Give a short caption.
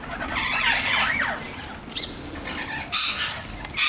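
A flock of rose-ringed parakeets screeching in clusters of short, shrill calls.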